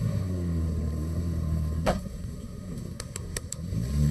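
Toyota Lite Ace van's engine revving up and easing off, twice, as the van tries to drive out of soft sand where it is stuck. A sharp knock comes about two seconds in, and a few quick clicks follow near the end.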